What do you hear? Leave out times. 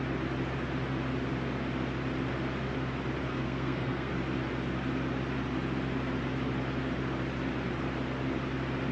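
A steady mechanical hum with an even hiss, as from a running fan, unchanging throughout.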